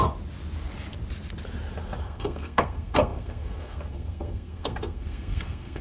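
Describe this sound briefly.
A handful of faint, scattered clicks from a Phillips screwdriver turning out the screws that fasten a dishwasher's top mounting brackets to the countertop.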